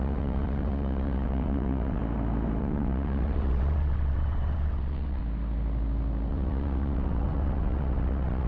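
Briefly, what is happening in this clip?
Paramotor engine and propeller running steadily in cruise flight, heard close up from the pilot's harness, with a deep wind rumble on the microphone.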